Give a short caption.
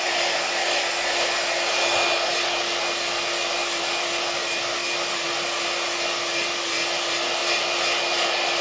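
iTeraCare handheld terahertz wand switching on and running with a steady, hair-dryer-like whoosh and a steady hum underneath.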